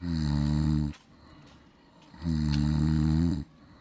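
Loud snoring from a man dozing in a chair: two long, low snores, each about a second long and about two seconds apart.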